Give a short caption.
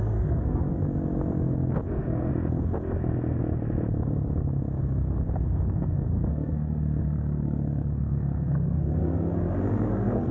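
KTM 690 SMC-R's single-cylinder engine under way, heard from on the bike, its revs rising and falling again and again through the ride.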